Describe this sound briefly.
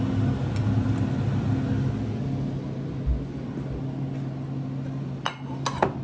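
Steaks and mushrooms sizzling on a griddle pan over a gas hob, with a steady low hum underneath. A few short metallic clinks of utensils or pans come through.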